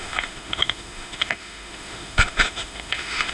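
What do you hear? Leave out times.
A dog's claws clicking on a hardwood floor as it moves about, heard close up from a camera strapped to its neck.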